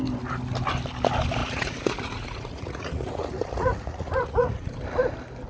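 A dog whining and yipping: a run of about five short, high calls in the second half.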